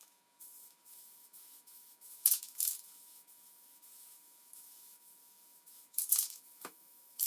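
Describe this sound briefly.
Aerosol spray-paint cans hissing in about five short bursts, spraying blue and yellow paint onto the surface of a tub of water for hydro dipping.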